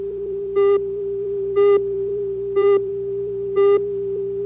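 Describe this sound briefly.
Countdown-leader test tone.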